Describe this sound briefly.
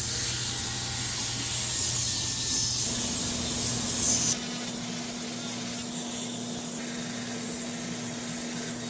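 Corded Dremel rotary tool grinding a blue-and-gold macaw's claws: a steady motor whine under gritty sanding noise.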